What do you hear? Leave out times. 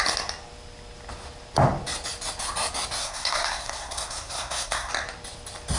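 Aerosol can of CMT saw-blade cleaner spraying onto a saw blade in rapid spitting spurts rather than a smooth hiss, the can nearly empty.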